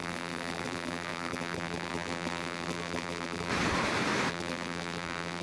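Shallow, rocky river rushing steadily over stones in a constant hiss, with a brief louder burst near the end.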